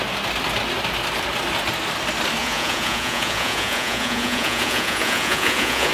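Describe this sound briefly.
Several Märklin H0 model trains running on pressed-steel M-track.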